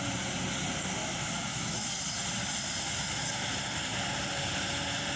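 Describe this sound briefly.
Kobelco SK200-8 hydraulic excavator's diesel engine running steadily under load as it digs and swings a bucket of soil over to a dump truck.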